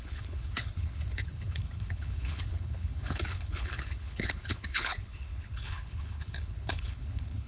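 Small campfire of dry sticks crackling, with irregular sharp pops and snaps, over a low steady rumble.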